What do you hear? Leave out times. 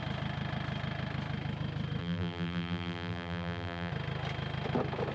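Modified off-road jeep's engine idling steadily at an even level, with a thin steady high-pitched whine over it.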